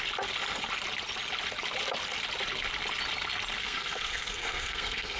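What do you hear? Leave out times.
Beef sizzling as it grills.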